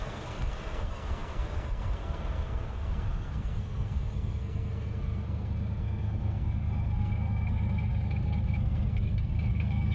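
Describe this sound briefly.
The original 289 V8 with a four-barrel carburetor in a 1965 Ford Mustang GT, idling steadily.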